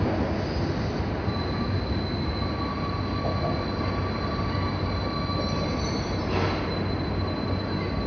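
Electric local train running away along the line: a steady low rumble with thin, high, steady wheel squeal tones that come in about a second in and hold.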